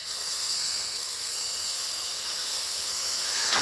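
Compressed air hissing steadily from a hand-held nozzle on a hose, a stream of air blown across curved magazine pages; the hiss cuts off sharply near the end.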